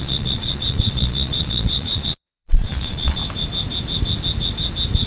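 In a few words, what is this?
cricket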